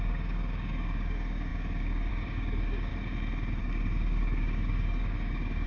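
ATV engine running hard at fairly steady revs as its wheels spin through a mud hole.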